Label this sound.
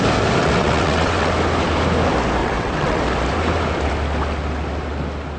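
ocean waves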